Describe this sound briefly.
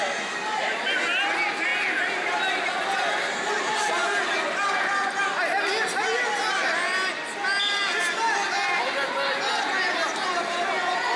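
Spectators and coaches talking over one another in a gym.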